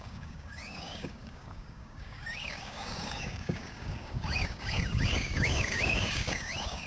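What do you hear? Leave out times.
Reely Raptor 6S electric RC buggy driving hard on loose gravel: its electric motor whines up and down with the throttle, with tyres crunching and spraying grit.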